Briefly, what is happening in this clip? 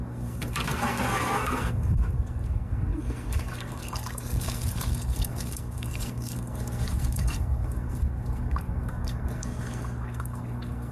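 Soy sauce splashing and dripping back into a large aluminium pot as the simmered ingredients are lifted out with a mesh strainer, in a few separate pours, with a few sharp clinks of metal. A steady low hum runs underneath.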